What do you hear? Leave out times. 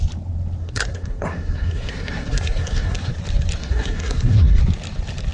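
Handling noise on a fishing kayak.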